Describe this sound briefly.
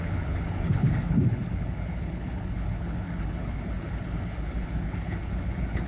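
Diesel engines of a crawler pile-driving rig and surrounding site machinery running steadily.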